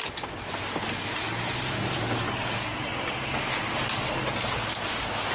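Truck engine running with road noise while driving: a steady low hum, a little stronger in the middle, under a noisy rush, with a few scattered clicks.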